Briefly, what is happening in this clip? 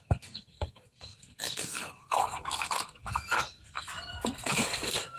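Rubber balloons being handled and rubbed.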